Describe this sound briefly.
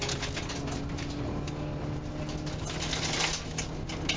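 Rally car's engine driven hard, heard from inside the cabin: the engine note climbs and drops again and again with gear changes and lifts, over a steady rumble of tyres on gravel.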